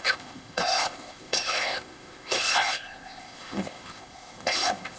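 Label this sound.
spatula stirring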